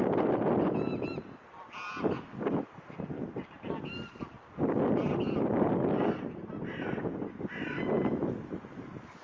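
Birds giving several short, separate calls over the water, one after another. Two loud bursts of rushing noise, one at the start and one about four and a half seconds in, are louder than the calls.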